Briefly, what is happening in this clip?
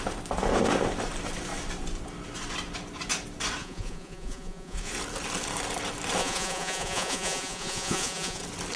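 Foil (mylar) balloon crinkling and rustling as it is handled, with a few louder crackles, over a faint steady hum.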